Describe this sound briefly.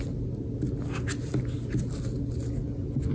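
Scattered clicks and scrapes of a clear plastic screw-type coin capsule as gloved fingers twist its two halves together.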